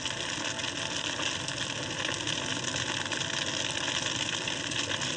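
Wildfire burning through dry grass and forest: a steady rushing roar with lots of small crackles, growing a little louder.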